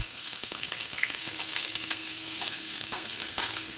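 Chopped onions sizzling in hot refined oil in a non-stick frying pan, with a few light clicks as a steel spoon scrapes more onion off a plate into the pan.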